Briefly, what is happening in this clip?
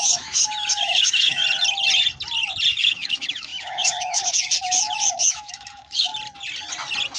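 A flock of budgerigars chirping and chattering nonstop, many rapid high chirps overlapping.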